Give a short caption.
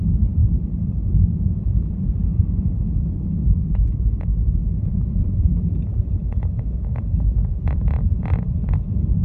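Steady low road and engine rumble heard inside a car's cabin while driving slowly on a snow-covered road.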